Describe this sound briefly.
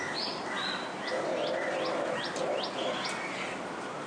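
Birds chirping and calling in the background, faint.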